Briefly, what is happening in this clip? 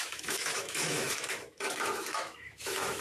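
Vinyl electrical tape being pulled off the roll and wound around wiring: a string of short, irregular rasping tears with handling rustle between them.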